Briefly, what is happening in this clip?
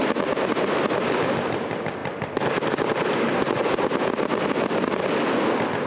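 Fireworks display: a dense, continuous barrage of shell bursts and crackle, loud throughout, with a few brief lulls.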